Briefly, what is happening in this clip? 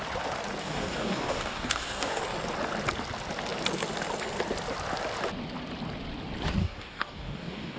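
Kayak paddle strokes splashing through choppy lake water.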